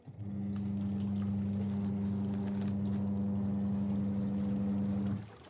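Mika twin tub washing machine's wash motor running, turning the pulsator to mix washing powder into the wash water. A steady electric hum that starts just after the beginning and cuts off suddenly about five seconds later.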